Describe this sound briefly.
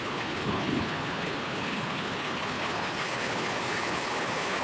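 Steady rain falling on foliage and roofs, a continuous even hiss.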